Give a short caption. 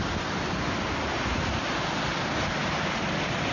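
Large waves breaking on the Lake Superior shore in gusty wind, a steady rush of surf.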